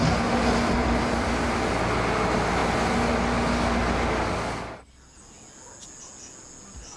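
Fishing boat's engine running under way, with a steady hum under wind and water rushing. It cuts off abruptly about two-thirds of the way through, giving way to a much quieter night ambience with the steady high trill of insects.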